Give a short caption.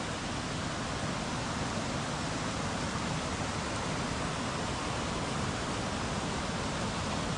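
Steady rushing water, growing slowly louder.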